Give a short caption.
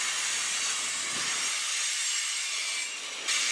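Loaded freight cars (tank cars and covered hoppers) of a manifest train rolling past on steel wheels, a continuous high-pitched squeal and hiss of wheels on the rails.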